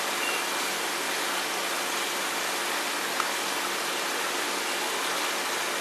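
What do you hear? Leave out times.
Steady rush of running water in a shallow platypus pool.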